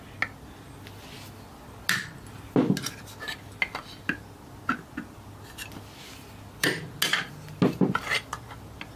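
Hammer taps on a metal pin punch, knocking 3D-printed support material out of the screw holes in a plastic bracket. The taps are sharp and spread out: two a little way in, then a quick cluster of several near the end.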